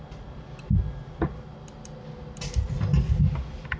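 Scattered clicks of a computer mouse and keyboard, with a dull thump about a second in and a quick cluster of clicks and knocks around three seconds in.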